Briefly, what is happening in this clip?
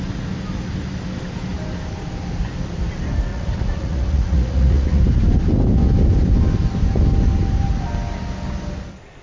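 Low engine rumble of a pickup truck driving close past.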